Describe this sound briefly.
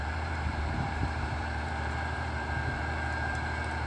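Valtra 1780 tractor engine running steadily while pulling a disc plough through the soil, a deep drone with a steady high whine over it. It grows gradually louder as the tractor comes closer.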